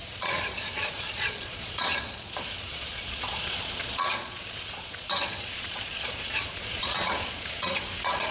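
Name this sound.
wok stir-frying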